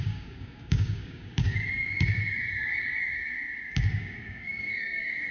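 A basketball bouncing on the court floor, five sharp bounces at uneven intervals. From about one and a half seconds in, a steady high-pitched tone sounds over the bounces and keeps going.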